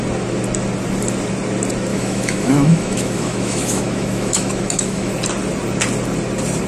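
Eating sounds over a steady low hum: soft chewing, a short hum of the voice about two and a half seconds in, and a few sharp clicks of metal chopsticks against the sauce bowl and food container in the second half.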